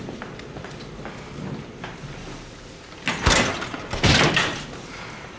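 A door banging: two sharp bangs about a second apart, the first the louder, with a short rattle after each.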